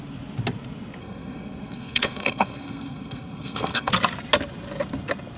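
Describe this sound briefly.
Crystal glasses clinking and clicking against their fitted holders and each other as they are handled in a car's rear console.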